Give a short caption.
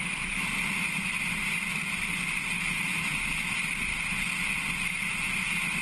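Race car engine running steadily at speed, heard from a camera mounted on the car, with constant wind and road noise.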